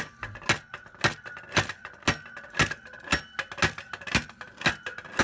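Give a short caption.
Tines of a rusty metal rake jabbed down again and again onto a Samsung smartphone lying on concrete, to smash it.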